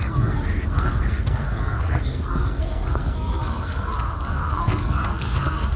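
Birds calling, with scattered light clicks of footsteps on a wooden boardwalk.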